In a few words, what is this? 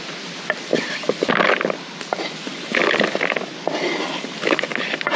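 knife chopping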